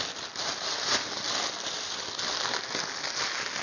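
Clear plastic packaging bag crinkling as it is handled and pulled open around a cap, with a few sharper crackles.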